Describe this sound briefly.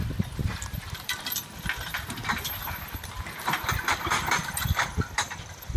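Team of draft horses walking with the log trailer: hoof steps and dull thuds.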